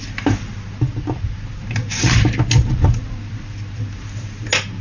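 A few faint clicks and knocks of hands handling the bench and cables, the sharpest near the end, over a low steady hum. The unit itself stays silent as mains is applied, with no relay click, because its 5 V relay is not energised.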